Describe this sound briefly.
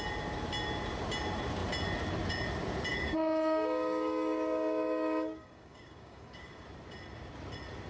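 Alco RS-11 diesel locomotive running as it rolls past.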